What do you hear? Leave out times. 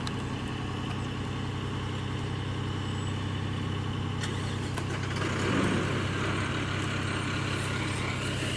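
A steady low engine hum, like a motor idling, runs throughout without change.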